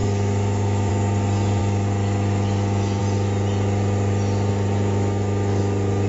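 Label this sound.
milling machine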